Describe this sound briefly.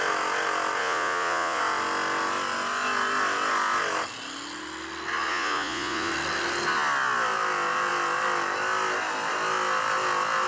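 Electric rotary polisher spinning a yellow airway buff against a polished aluminum truck wheel, its motor running at a steady speed under load while it works black polishing residue out of the rim with rouge.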